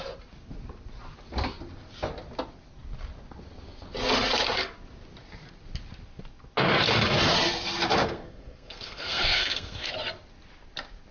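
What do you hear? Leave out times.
Metal baking sheets being slid onto the wire racks of an open oven.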